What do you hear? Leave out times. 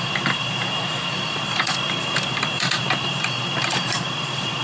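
Scattered small clicks and taps of hands handling a 1/18-scale diecast model car: the hinged rear hatch being lifted and the model being moved about.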